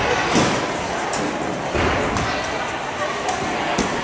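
Spectators' voices chattering in a gym, with a dull thump about half a second in and another about two seconds in.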